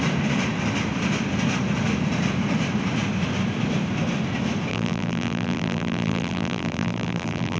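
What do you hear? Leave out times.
Freight cars of a mixed freight train rolling past: a steady rumble of steel wheels on rail, with fine clicking of the wheels over the rail joints.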